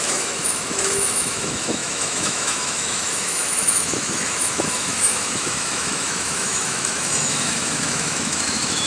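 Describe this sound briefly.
Steady rumble of a bus engine and road and traffic noise, heard from inside a moving city bus.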